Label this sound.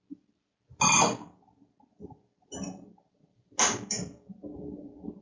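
tap water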